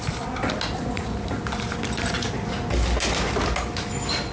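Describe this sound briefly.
Plastic landing legs being pushed and snapped into a toy quadcopter's plastic body: scattered light clicks and taps.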